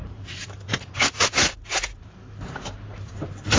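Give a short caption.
A quick run of four or five sharp clicks and clanks, like tools and small metal parts being handled.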